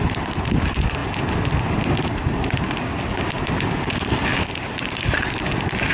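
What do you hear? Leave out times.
Wood campfire burning briskly, with frequent sharp crackles and pops from the burning logs over a steady low rumble.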